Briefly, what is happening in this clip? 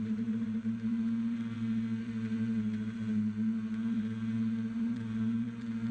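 A drone's electric motors and propellers give a steady, loud hum with a low pitched drone and its overtones, heard up close from the camera mounted on the craft as it hovers and drifts slowly.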